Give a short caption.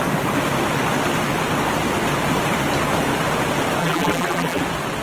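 Small woodland stream flowing.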